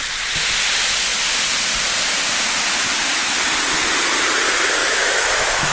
Remplissage d'un verre de cidre "la bolée de Paimpol", dégustation sur l'île d'Ouessant.
Les commentaires sont aussi les bienvenus :-)
Breton cider on the Ouessant Island in France.
Want to support this sound project?
Many many thanks
boisson, bretagne, breton, cider, cidre, drink, field-recording